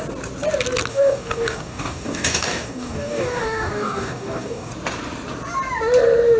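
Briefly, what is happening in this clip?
Bible pages being leafed through in a quiet room.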